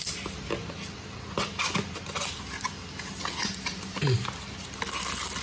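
Scissors snipping through the seal of a cardboard box in scattered sharp clicks, then cardboard flaps pulled open and plastic wrapping crinkling near the end.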